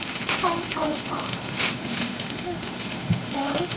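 Clear plastic bag crinkling and crackling as small hands pull it open, with two sharper crackles, one about half a second in and one near two seconds.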